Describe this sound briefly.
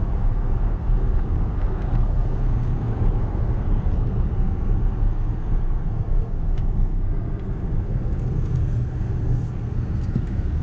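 Steady road and tyre rumble heard inside the cabin of a Tesla Model X 100D.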